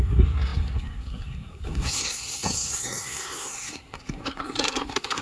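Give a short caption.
Small fishing boat on a river: scattered taps, knocks and scrapes of handling on board.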